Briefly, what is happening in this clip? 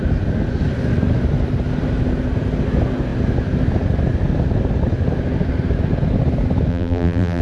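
Yamaha Tracer 7 motorcycle's 689 cc parallel-twin engine running while riding, with heavy wind rush on the microphone.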